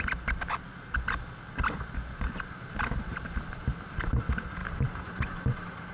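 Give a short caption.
Irregular knocks and clunks from a motorcycle being moved and parked in a garage.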